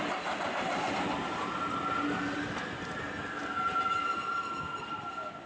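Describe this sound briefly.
Passenger coaches of a steam-hauled train rounding a curve: wheels clattering over the rail joints in a quick rhythm, with high squealing tones from the wheels that hold steady or glide up and down.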